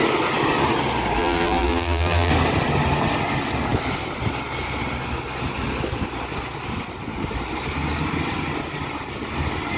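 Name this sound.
motor grader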